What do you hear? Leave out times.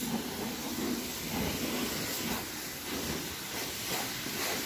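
Hose water spraying onto a car's paintwork: a steady hiss of spray and splashing that wavers as the stream moves over the panels, rinsing dirt and road salt off a ceramic-coated finish.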